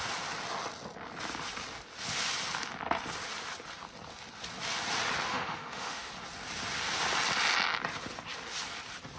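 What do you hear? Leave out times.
Foam-soaked car wash waffle sponge squeezed and kneaded by gloved hands in a sink of thick suds: wet squelching and crackling foam in about four long swells.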